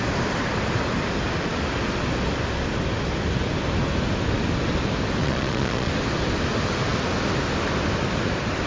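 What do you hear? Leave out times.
Steady rush of ocean surf breaking on the beach, mixed with wind buffeting the microphone.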